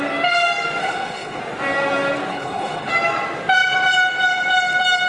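Horns blown in a large crowd: a few short toots, then one long steady blast from a little over halfway through, over crowd noise.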